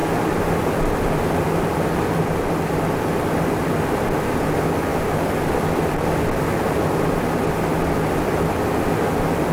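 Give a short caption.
Steady, loud background noise with a low hum, with a few faint snatches of voice here and there.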